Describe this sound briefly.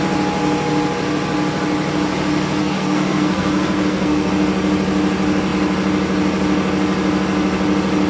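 Steady drone of a ship's engine-room machinery: a low, even hum with an evenly pulsing tone above it.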